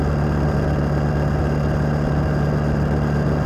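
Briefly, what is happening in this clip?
Suzuki DL650 V-Strom's V-twin engine running at a steady cruising speed under way, with a constant low engine note over wind and road noise.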